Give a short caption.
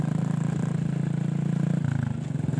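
Small motor scooter engine running steadily as it is ridden, the engine note easing off and picking up again several times as the throttle changes.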